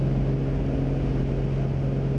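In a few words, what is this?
airplane engine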